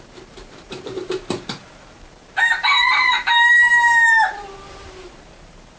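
A rooster crowing once, a cock-a-doodle-doo of about a second in several stepped notes that ends in a falling tail, played from a video through a room's speakers. A few short clicks and low notes come shortly before it.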